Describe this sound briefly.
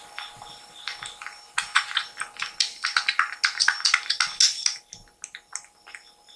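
A young kitten meows repeatedly, each call a short rising-and-falling cry, with a towel rustling in between.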